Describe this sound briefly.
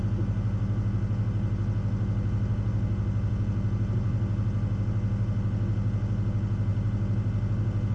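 Compact tractor's diesel engine running steadily, with a higher hum that comes and goes as the front loader's hydraulics and quick coupler are worked.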